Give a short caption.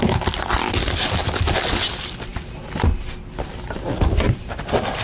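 Cellophane shrink wrap crinkling and tearing as it is stripped off sealed trading-card boxes, in irregular bursts, with occasional sharp knocks of the card boxes being handled on the table.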